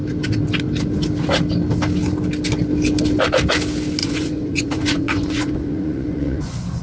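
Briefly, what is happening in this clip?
Metal spoon clicking and scraping against paper cupcake liners and metal tins as cake batter is spooned in: scattered light clicks.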